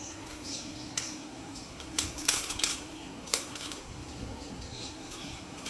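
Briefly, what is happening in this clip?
Small toy clicking and clattering on a hard marble floor as a kitten bats and chases it, in irregular bursts of sharp taps, over a steady low hum.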